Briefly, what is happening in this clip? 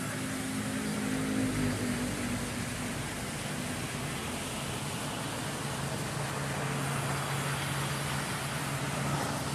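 Vertical band sawmill running steadily as its blade saws slabs off logs: a continuous machine hum over the noise of the cut.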